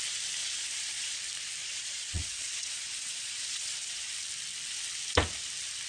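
Chicken legs frying in a pan, a steady high sizzle. A kitchen knife knocks twice on a plastic cutting board while a chicken leg is being scored, the second knock louder.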